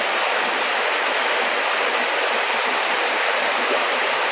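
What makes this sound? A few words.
stream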